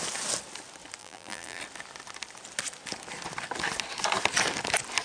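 Tall dry grass and clothing rustling and swishing as people push through it on foot, with irregular crunchy steps.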